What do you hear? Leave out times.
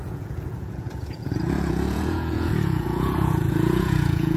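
Small step-through motorcycle engine idling steadily.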